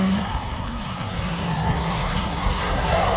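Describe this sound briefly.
Race trucks' engines running hard on the circuit.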